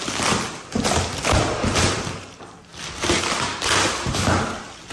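Thick plastic wrap on a rolled, compressed foam mattress crinkling and rustling in irregular bursts as it is gripped and tugged by hand, with some dull thumps.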